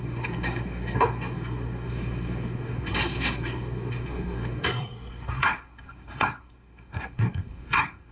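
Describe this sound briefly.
Chef's knife cutting on a wooden cutting board.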